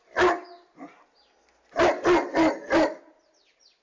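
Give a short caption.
Irish wolfhound barking. A few spaced barks come first.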